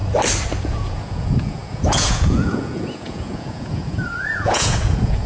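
Golf club swung hard through the air three times, each a short whoosh with no ball struck, as in practice swings.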